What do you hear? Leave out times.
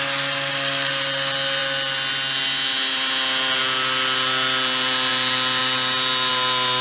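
Handheld corded rotary tool running at high speed, cutting through a truck grille's mesh: a steady high whine with a grinding hiss.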